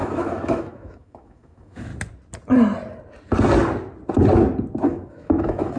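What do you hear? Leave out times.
Bricks and tools being handled on a stone hearth as bricks are set in fast-setting adhesive.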